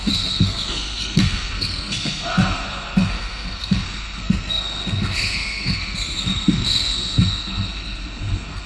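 A basketball being dribbled on a hardwood gym floor, thudding about twice a second, with a sharper thud about a second in. Sneakers squeak on the boards several times.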